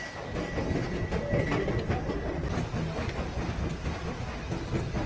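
Steady low mechanical rumble with scattered light clicks and taps as a clear plastic turbocharger repair-kit tray and small parts are handled.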